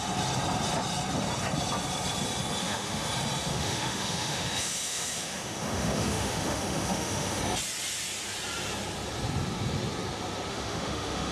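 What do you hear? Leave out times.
Steam locomotive working with its train, a steady loud hiss of steam over the rumble of the train.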